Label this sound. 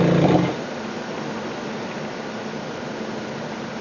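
dog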